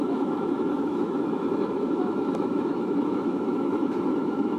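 Universal waste-oil burner running, its electric blower fan forcing the flame into the stove: a steady, even noise.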